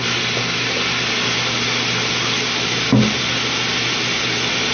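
Bathroom sink faucet running steadily, a continuous hiss of water, with a single knock about three seconds in.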